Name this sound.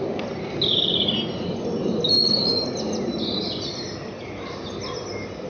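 birds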